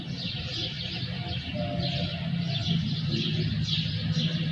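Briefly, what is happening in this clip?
Dawn chorus of many small birds chirping, a dense unbroken stream of short high chirps.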